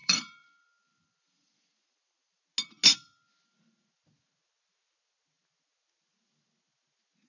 Old tea cups and spoon
Old tea cups